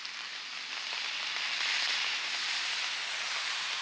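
Steady rain falling, a soft, even hiss that grows a little louder over the first two seconds.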